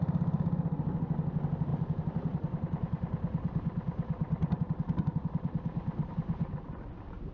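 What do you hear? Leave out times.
Racing banca's Kress Nautica engine running hard at speed, with water and spray rushing past the hull.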